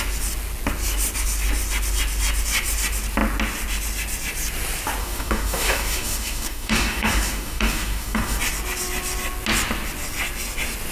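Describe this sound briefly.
Chalk writing on a chalkboard: scratchy strokes and scattered taps of the chalk as letters are written, over a low steady hum.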